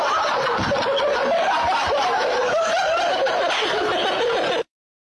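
Loud laughter from several voices at once, cut off suddenly about four and a half seconds in.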